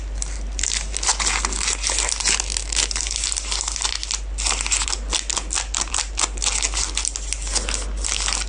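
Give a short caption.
Plastic candy-bar wrappers of Milky Way and Snickers bars crinkling and crackling as hands squeeze and turn them, in bursts with a few short lulls.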